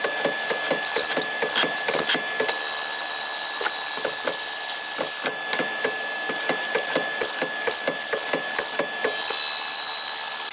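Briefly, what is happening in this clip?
Hollow-chisel mortiser running with a steady motor whine. Its square chisel and auger bit are plunged into a wooden beam in several bouts of rapid chewing and knocking as the mortises are cut.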